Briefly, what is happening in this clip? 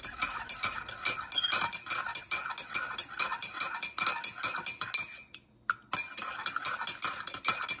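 Metal spoon stirring liquid in a ceramic mug, clinking rapidly and steadily against the sides.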